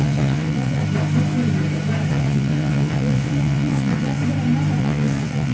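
Small electric motor humming steadily, the motor of a homemade cat-teaser toy that turns a rod to swing a feathered toy bird on a wire.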